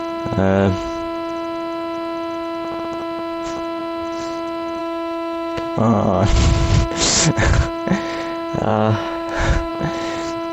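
Steady electrical hum in the recording chain, a constant low-level tone with a ladder of overtones. Between about six and nine seconds in, and briefly near the start, a voice mumbles a few quiet indistinct sounds over it.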